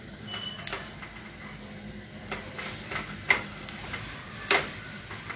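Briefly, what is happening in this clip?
Burger buns toasting in melted butter on a hot tawa: a faint sizzle under scattered light taps and clicks as the buns are pressed and turned on the pan.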